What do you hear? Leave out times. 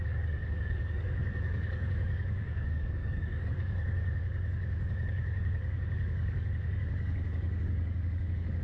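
Harley-Davidson Fat Boy 114's Milwaukee-Eight V-twin running steadily through a Vance & Hines exhaust, a deep even rumble. The recording is overloaded and distorted from the microphone gain being set far too high.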